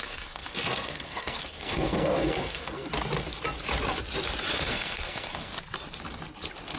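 Plastic bags and paper rubbish crinkling and rustling as gloved hands dig through a bin, with scattered small knocks and clicks; loudest about two seconds in.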